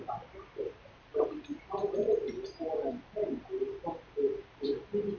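Birds cooing: a run of short, low coos, several a second, with a few faint high chirps about one and a half to two and a half seconds in.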